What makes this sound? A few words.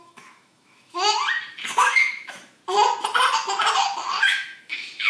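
baby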